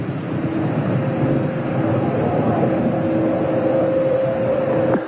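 Steady hiss and hum of an old television news broadcast's audio feed, with a faint steady tone running under it.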